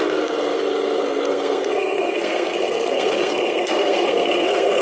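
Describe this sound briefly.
On-board engine sound module of a 1:10 Tamiya Unimog RC truck playing a simulated truck engine.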